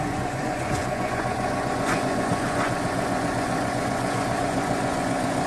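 A car engine idling steadily, with a few faint clicks.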